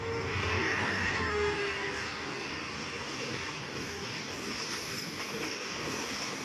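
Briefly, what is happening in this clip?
A diesel-electric freight locomotive and its train of container flatcars passing close by.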